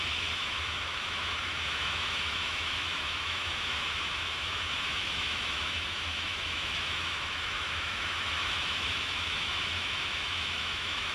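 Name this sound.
wind noise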